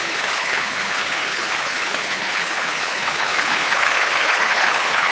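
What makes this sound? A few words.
applause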